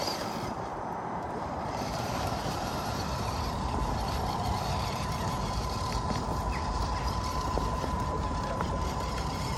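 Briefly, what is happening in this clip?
Amewi Gallop 2 RC crawler's electric motor and gears whining steadily as it climbs a dirt slope.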